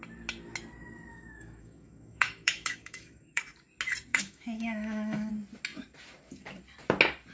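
Two metal spoons clinking and scraping against each other while scooping bukayo and pushing it off onto a banana leaf: a string of sharp clicks, the loudest near the end. A brief hummed voice sounds about halfway.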